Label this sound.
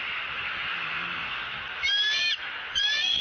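bird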